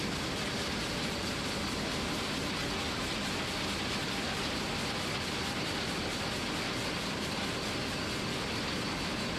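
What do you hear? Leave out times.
John Deere 9400 combine running steadily while harvesting corn, its diesel engine and threshing machinery heard up close from beside the rear wheel. It is a loud, unbroken drone.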